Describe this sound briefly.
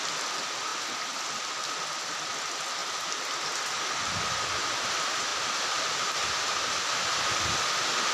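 Heavy typhoon rain falling steadily on corrugated metal roofs and waterlogged ground: an even, unbroken hiss.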